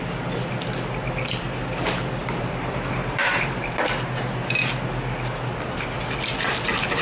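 Metal cutlery clinking and scraping against dishes while eating, with chewing between. Two sharp clinks about three and a half and four seconds in are the loudest, and a run of smaller scrapes near the end comes as a knife cuts steak.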